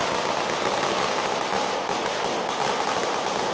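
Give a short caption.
Firecrackers going off in a dense, continuous crackle of rapid bangs.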